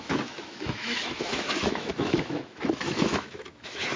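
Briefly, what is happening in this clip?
Plastic wrap and bags crinkling and cardboard boxes scraping and shifting as they are rummaged through and pulled about by gloved hands in a dumpster, with irregular small knocks and rustles throughout.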